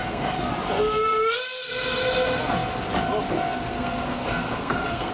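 Miniature steam train running, its wheels rattling on the rails. About half a second in, the locomotive's steam whistle blows once, rising slightly in pitch and then holding for over a second, with a rush of steam hiss at its start.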